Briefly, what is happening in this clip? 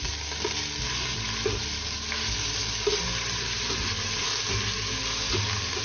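Blended ginger, shallot and garlic paste sizzling in hot oil in a stainless steel pot, stirred with a metal ladle that scrapes and clinks against the pot now and then.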